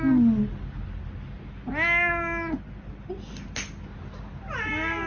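A house cat meowing in protest three times while its claws are trimmed, with one sharp snip of the pet nail clipper about two-thirds of the way through.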